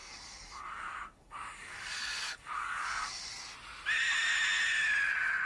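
Barn owl chicks giving hissing, snore-like begging calls: a run of short calls, then one longer call of nearly two seconds near the end.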